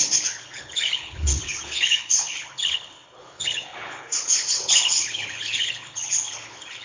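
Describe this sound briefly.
Budgerigars chattering.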